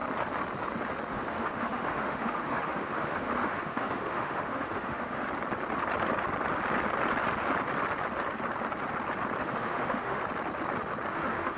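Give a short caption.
Steady rush of wind and road noise inside a moving vehicle, heard at an open side window, swelling slightly now and then.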